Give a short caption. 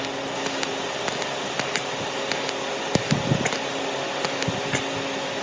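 TIG welding arc on the metal cooling-fan blades of a power-tool armature.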